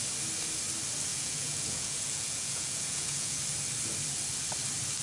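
Sliced onions, garlic and green chillies sizzling in hot oil in a nonstick frying pan: a steady, even hiss that stops abruptly near the end.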